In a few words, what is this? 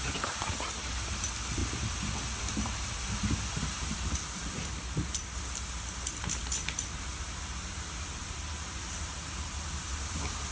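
sprinkler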